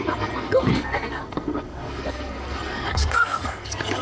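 Whispering close to the microphone in short, broken bits, with a few small clicks.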